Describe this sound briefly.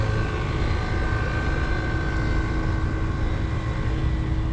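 A boat's engine running steadily, a continuous low drone with a steady hum.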